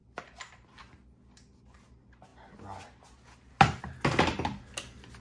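Firearms being handled: scattered light clicks and clacks of metal and polymer gun parts. The clatter grows louder about three and a half seconds in, and a single heavy knock comes near the end.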